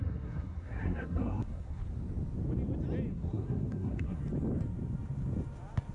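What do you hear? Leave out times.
Wind on the microphone, a steady low rumble throughout.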